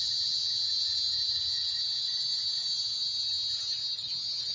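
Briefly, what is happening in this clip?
Steady, high-pitched chorus of insects droning without a break.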